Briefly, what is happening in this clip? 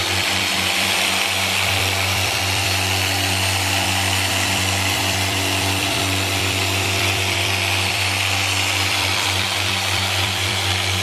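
Harbor Freight 6-inch variable-speed dual-action polisher running continuously at its highest speed setting, its foam pad working polish into car paint. A steady hum that wobbles rhythmically in level.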